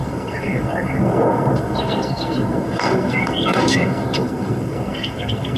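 Two sharp tennis ball impacts under a second apart, about two and a half seconds in, the second one louder. Small birds chirp throughout.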